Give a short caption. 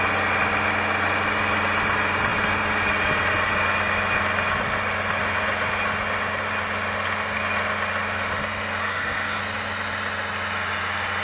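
Fiat 95-55 crawler tractor's diesel engine running steadily under load while pulling a two-furrow reversible plough through the soil. The sound grows slowly fainter as the tractor moves away.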